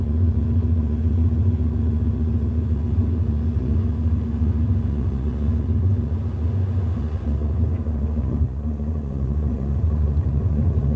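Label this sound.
car engine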